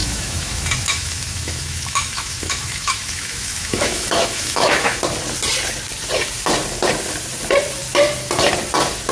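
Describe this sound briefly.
Metal spatula scraping and clacking against a steel wok as chopped shallots and garlic are stir-fried, over a steady sizzle of hot oil.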